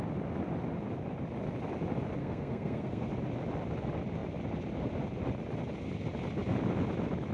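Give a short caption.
Wind rumbling on the microphone over the steady drone of a fiberglass speedboat's engines and rushing water from its wake.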